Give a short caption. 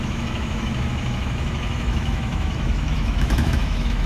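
Scania N230UB bus engine running, heard from inside the saloon.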